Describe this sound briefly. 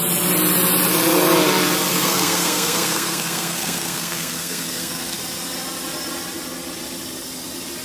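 FPV quadcopter's motors and propellers humming steadily.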